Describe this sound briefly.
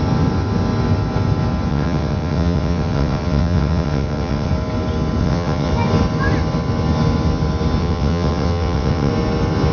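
Boeing 737-800 jet engines running, heard from inside the passenger cabin: a steady rumble with several steady whining tones over it.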